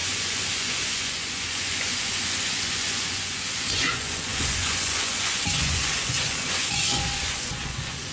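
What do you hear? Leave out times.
Onions, green chillies and curry leaves sizzling in hot oil in an iron kadai, stirred with a metal slotted spatula that scrapes and taps against the pan.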